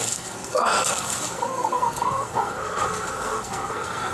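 A chicken clucking: one short call about a second in, then a quieter wavering note for a second or two.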